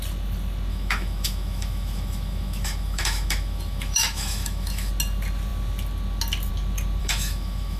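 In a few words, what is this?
cutlery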